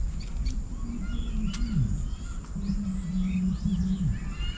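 Outdoor ambience with birds chirping in short calls throughout, over a steady high thin whine. A low tone repeatedly holds level and then slides down in pitch every second or two.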